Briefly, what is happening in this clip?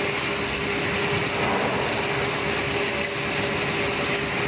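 Bridgeport CNC machine milling a metal workpiece under flood coolant: a steady run of spindle and cutting noise mixed with the hiss of the coolant spray, with a steady tone underneath.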